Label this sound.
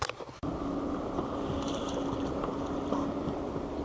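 boat motor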